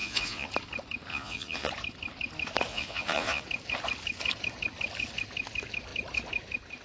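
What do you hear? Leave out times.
Hands digging and splashing in shallow muddy paddy water, with scattered splashes and sloshes.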